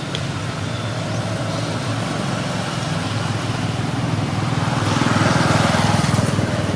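Motor vehicle engine rumbling, growing louder to a peak about five to six seconds in, as if passing close by.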